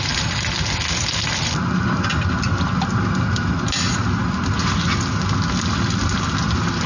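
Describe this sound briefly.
Tomato slices sizzling and crackling in hot oil in a small nonstick frying pan on a gas burner.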